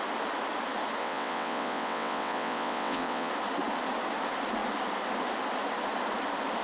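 Heavy rain pouring down, a steady even hiss.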